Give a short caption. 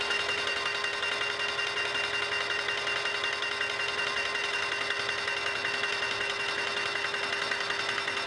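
Titan 440 Impact airless paint sprayer running steadily at a constant pitch, its pump pushing diluted antifreeze out through the spray gun to flush and protect the machine for storage.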